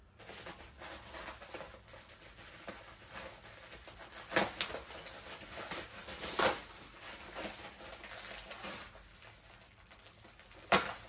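Plastic bubble wrap rustling and crinkling as it is cut and pulled off a motorbike front-fork assembly, with a few sharp snaps in the middle and near the end.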